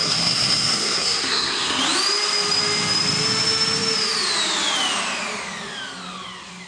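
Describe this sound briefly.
Corded electric drill boring holes in a painted wall panel.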